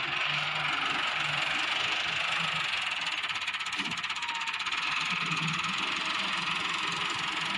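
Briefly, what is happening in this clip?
Millat Massey Ferguson 375 tractor's diesel engine running steadily as it works a front blade through soil.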